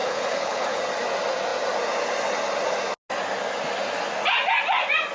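Handheld blow dryer running steadily while drying a wet Siberian husky puppy; the sound drops out for a moment about three seconds in. Near the end, the puppy gives several quick, high yips over the dryer.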